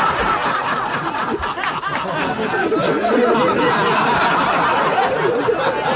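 Audience laughing after a joke's punchline, many voices overlapping in a sustained wave that swells again about three and a half seconds in.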